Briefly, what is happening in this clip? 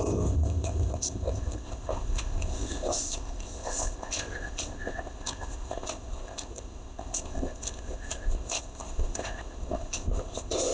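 A person eating close to the microphone: chewing and biting with many small sharp mouth clicks and smacks.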